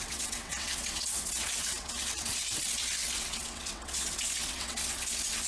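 Foil trading-card pack wrapper crinkling and rustling as it is handled and opened, with the cards sliding and tapping against one another on the table: a steady run of short, crackly rustles.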